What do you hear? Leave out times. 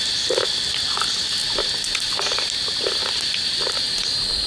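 Steady high-pitched insect drone in the forest.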